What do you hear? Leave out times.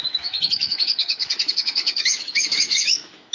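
Caged songbirds singing: quick chirps and long trilled phrases in bursts, broken by short pauses.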